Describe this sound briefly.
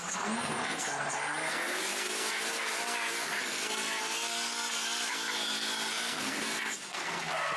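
Drift car's engine revving hard, its pitch climbing and dropping again and again, over tires squealing and skidding on the asphalt, heard from inside the car.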